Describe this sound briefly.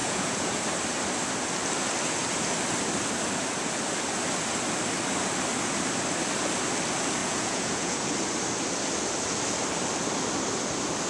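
Rain-swollen river in flood, rushing over rapids: a steady, unbroken wash of white water.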